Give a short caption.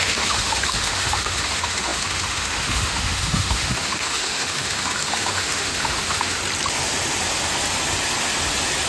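Creek water running and trickling over rocks.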